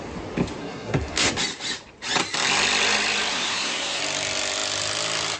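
A few knocks of the board being handled, then a cordless drill runs steadily for about three seconds, driving a screw through a sheathing panel into the wood frame, and stops suddenly near the end.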